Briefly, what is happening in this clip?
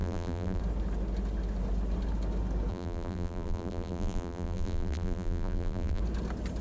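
Pickup truck driving along a sandy dirt road: a steady low rumble of tyres and engine, with wind on the microphone held outside the window and a few light ticks.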